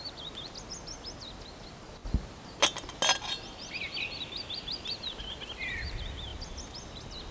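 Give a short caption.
Songbirds singing in a forest, with short trilling and chirping phrases one after another.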